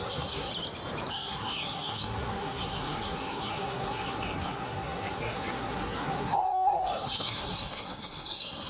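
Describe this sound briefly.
Bird calls.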